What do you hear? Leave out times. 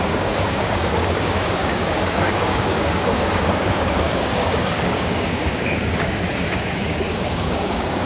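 Steady rushing of running water from a stream.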